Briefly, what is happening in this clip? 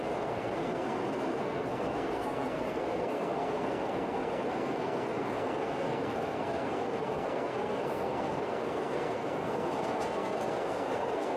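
A restored 1930s R1–R9 series subway car running at speed on an express track: a steady rumble of wheels on rail, with occasional faint clicks at the rail joints.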